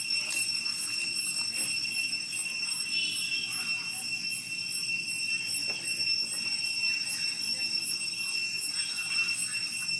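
Steady, high-pitched insect drone: one shrill, unbroken tone with a faint pulsing, with a few faint short squeaks over it.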